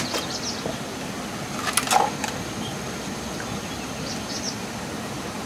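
Steady rush of a shallow flowing stream, with a sharp click just after the start and a quick cluster of clicks and knocks about one and a half seconds in as a freshwater mussel shell is handled at the water's edge.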